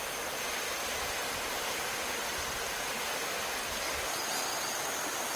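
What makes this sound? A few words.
stream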